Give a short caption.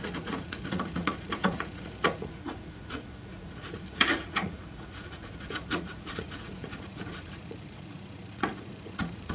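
A thin steel feeler gauge scraping and ticking as it is worked into the loose seam between an acoustic guitar's top and binding to push hide glue under the top. Irregular light scratches and taps.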